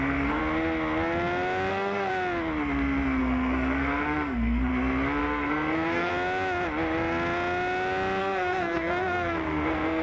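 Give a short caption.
Formula SAE race car's engine, heard from the car itself, revving up and down continuously as the car accelerates and slows through a cone course; the pitch climbs and falls several times.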